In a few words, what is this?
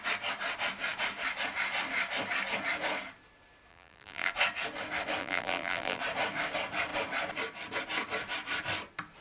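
sanding block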